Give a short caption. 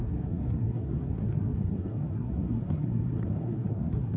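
Steady cabin noise of a jet airliner in flight: engine and airflow noise heard from a window seat, a low, even rumble.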